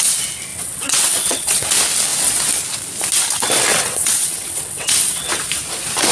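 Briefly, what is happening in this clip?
Footsteps crunching through freshly slashed brush: leaves rustle and twigs and branches snap underfoot in quick, irregular cracks.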